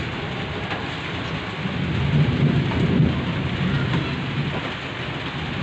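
Steady rain falling, an even hiss with a low rumble, swelling briefly about two to three seconds in.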